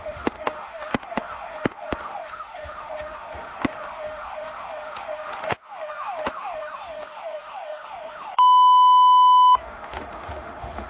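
Earthquake-alert siren wailing in quick, repeated falling sweeps, with sharp clicks over it. About eight and a half seconds in, it gives way to a steady one-second beep tone, then the siren resumes.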